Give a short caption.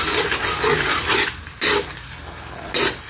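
Metal ladle scraping and clinking against an aluminium wok while a mushroom and tofu stir fry in sauce is stirred, over a light sizzle.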